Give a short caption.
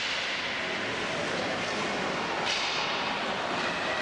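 Ice hockey play: a steady scraping hiss of skate blades on the ice.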